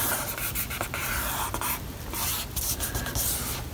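Hands smoothing and pressing a glued sheet of paper flat onto a book cover: faint, dry rubbing of skin over paper, with a few small taps.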